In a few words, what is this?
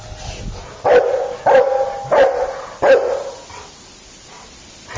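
dog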